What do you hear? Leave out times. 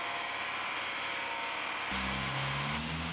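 Turbocharged LS-VTEC four-cylinder of an Acura Integra running on a chassis dyno, its revs dropping and climbing again several times rather than in one steady sweep, over a constant hiss.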